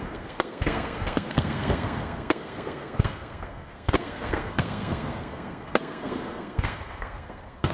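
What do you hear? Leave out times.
Aerial firework shells bursting in quick succession.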